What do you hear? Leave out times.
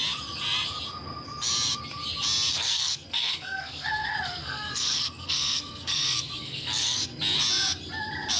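Long-tailed shrike (pentet) calls played as a bird-trapping lure recording: a dense, loud run of rapid, choppy, scratchy calls broken by very short gaps.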